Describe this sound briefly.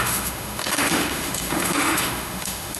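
Small plastic and metal parts of a laser printer fuser unit being handled and fitted: a string of sharp clicks and short scrapes as the metal side plate, black plastic lever and spring are put back in place.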